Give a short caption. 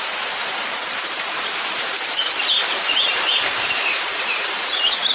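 Outdoor ambience: scattered bird chirps and short trills over a steady hiss.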